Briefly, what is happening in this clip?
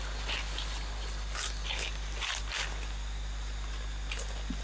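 Dry leaf litter crackling in a handful of short rustles on the forest floor as a person steps and crouches, with a couple of fainter rustles later.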